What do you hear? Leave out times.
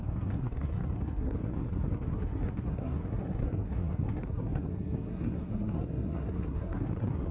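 Wind rushing over the microphone of a camera on a moving Kawasaki Versys 650, with the bike's parallel-twin engine running underneath at a steady road speed. The sound is loud and even throughout.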